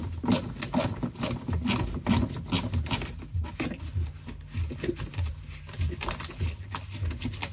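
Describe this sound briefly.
Socket ratchet on an extension clicking in quick, irregular runs as 10 mm bolts are undone from a car's plastic underbody shield, with scrapes and knocks of the tool against the panel.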